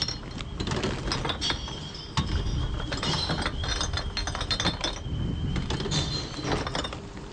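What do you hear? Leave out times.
Glass bottles clinking and knocking against each other over and over, irregularly, as they are picked out of a plastic tub of empties for a bottle-return machine.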